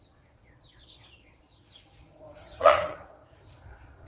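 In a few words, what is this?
dog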